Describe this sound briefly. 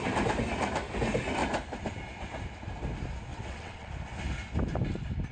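Express train with an electric locomotive and passenger coaches passing close by at speed. The wheels clatter over the rail joints in a dense, rapid run of clicks under a steady rumble.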